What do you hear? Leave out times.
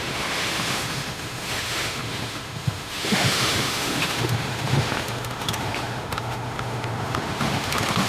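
Leafy tree branches rustling and scraping as they are dragged across a shingled roof.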